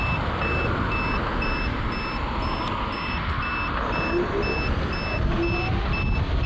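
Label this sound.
turn signal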